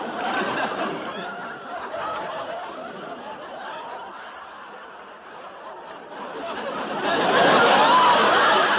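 People laughing and giggling, with some chatter. The laughter dies down in the middle and grows louder again about seven seconds in.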